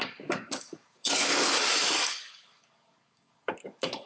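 A 3/8-inch impact wrench with a 13 mm socket hammering for about a second, loosening a nut that holds the truck's hood to its hinge. Light clicks and knocks come before and after the burst.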